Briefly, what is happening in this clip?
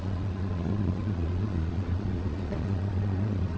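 Dough divider machine running with a steady mechanical hum.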